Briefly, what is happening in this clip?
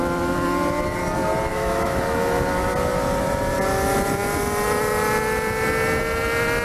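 Yamaha XJ6 inline-four motorcycle engine through an open, straight-piped exhaust, pulling hard at highway speed.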